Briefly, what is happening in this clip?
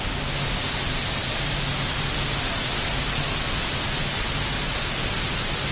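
Waterfall falling steadily: an even, unbroken rushing hiss.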